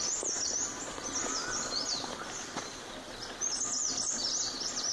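Songbirds singing: quick runs of high, rising chirps in two bouts, the first at the start and the second from about three and a half seconds on, over a faint outdoor hiss.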